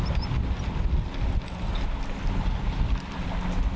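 Outboard motor running steadily with a low rumble, heard across the water, with wind buffeting the microphone.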